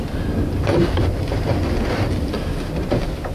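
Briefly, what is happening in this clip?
A few scattered rustles and soft knocks over a faint steady hiss.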